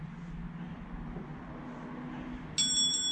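An interval timer's bell-like alarm rings about three seconds in, a high ringing tone lasting about a second, signalling the end of a 30-second work interval.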